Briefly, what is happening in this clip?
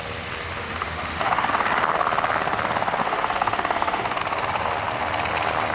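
A Mitsubishi MU-2S twin-turboprop rescue aircraft passes close overhead.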